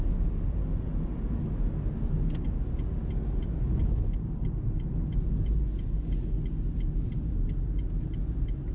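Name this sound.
car engine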